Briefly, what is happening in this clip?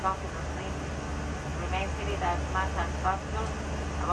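Steady low drone of an Airbus A321 airliner cabin in flight, with a person speaking over it almost throughout.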